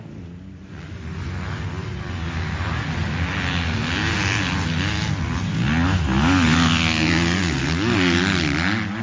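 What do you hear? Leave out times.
Motocross bikes racing close together through sand corners, their engines revving up and down as the riders roll on and off the throttle.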